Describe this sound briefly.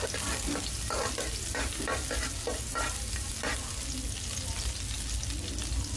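Minced garlic sizzling in oil in a metal wok, with many sharp clicks of a spatula scraping and tapping the pan.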